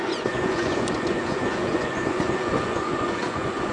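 Safari jeep driving along a dirt track: a steady engine drone under a continuous rumble, with the vehicle rattling and knocking irregularly over the rough ground.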